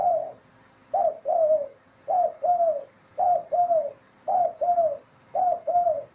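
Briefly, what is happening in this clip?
Three birds in turn. First a common tailorbird sings a fast run of sharp, high down-slurred notes.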